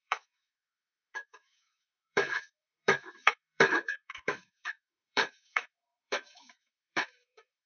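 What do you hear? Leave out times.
Metal spoons clicking and scraping against a ceramic plate of rice as two people eat.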